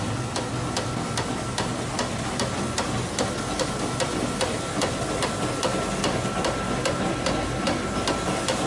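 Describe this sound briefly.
Crinkle paper shredding machine running.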